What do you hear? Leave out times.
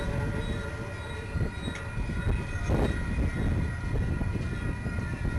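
Loaded coal hopper cars of a freight train rolling past close by: a steady rumble of steel wheels on the rails.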